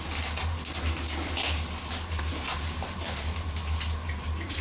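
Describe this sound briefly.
Cotton de Tulear puppies scuffling and wrestling on a plastic sheet: scattered light clicks and crinkles.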